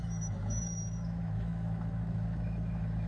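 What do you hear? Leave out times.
Heavy-equipment diesel engine running steadily at an even pitch.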